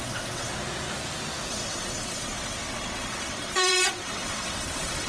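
A single short horn toot from a passing Mercedes-Benz lorry, one steady note lasting about a third of a second, a little under four seconds in, over the steady rumble of engine and road noise.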